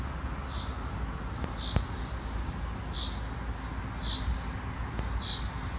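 A cricket chirping, one short high chirp about every second, over a low steady rumble. A single click about one and a half seconds in.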